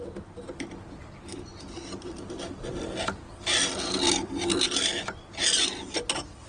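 Brass fire-piston tube slid back and forth by hand over the turned steel piston rod held in the lathe chuck: metal scraping and rubbing on metal while the close sliding fit is checked. The strokes grow louder, with the loudest about four and six seconds in, and a few light clicks between them.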